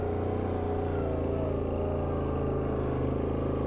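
Yamaha Grizzly 700 ATV's single-cylinder engine running steadily as it is ridden, its pitch wavering slightly.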